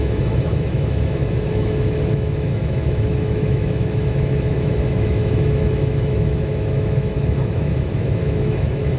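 Turbofan jet engine and airflow heard inside an airliner cabin during the climb after takeoff: a steady low rumble with a constant droning tone.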